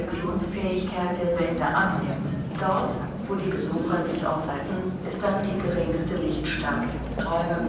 Inside the cellar of the Abraham building at the museums island hombroich. The sound of video installations under the title. Abandoned City presented by the Julia Stoschek collection here during the Quadrifinale plus voices of the visitors.
soundmap d - social ambiences, topographic field recordings and art spaces
Neuss, Germany, 9 August, 16:50